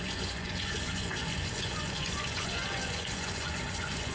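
A bathroom sink tap running steadily, with a few faint splashes and ticks of hands working in the water.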